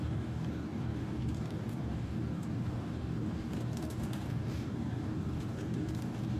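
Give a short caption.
Candy-bar wrapper crinkling and rustling now and then, over a steady low background hum.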